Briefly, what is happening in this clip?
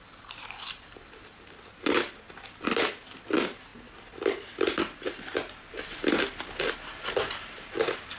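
Crushed ice being bitten and chewed close to the microphone.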